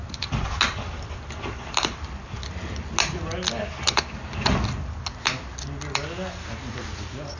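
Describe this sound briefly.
Copper-tipped pressure flaker taking flakes off the edge of an obsidian point held in a leather pad: about ten sharp clicks at irregular intervals.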